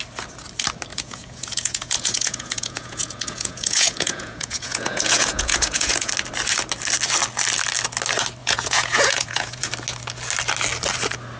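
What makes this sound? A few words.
card pack wrapper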